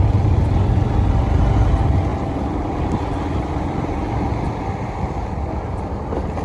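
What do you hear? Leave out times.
Motor vehicle noise on a road.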